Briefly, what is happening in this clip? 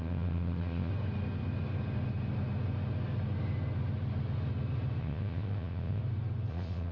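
Two diesel-electric locomotives, NR class NR1 leading 82 class 8236, hauling a steel train past at low speed: a steady deep engine drone that grows louder as they approach.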